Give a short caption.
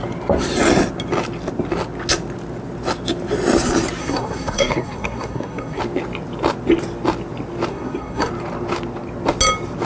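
A person chewing a big mouthful of spicy seasoned octopus with crisp vegetables, close to the mic: wet smacking and crunching clicks all the way through.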